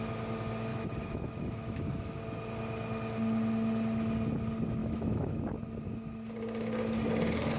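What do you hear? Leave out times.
Flatbed tow truck's engine idling, a steady even hum that does not change.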